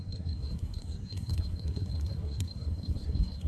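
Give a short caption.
Cricket trilling.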